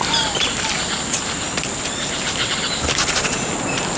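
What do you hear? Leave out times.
Tropical forest ambience.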